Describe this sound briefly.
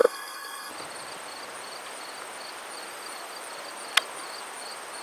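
Insects chirping steadily in a high, even pulse, broken by a few sharp clicks.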